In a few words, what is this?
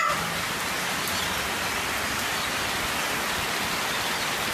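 parrot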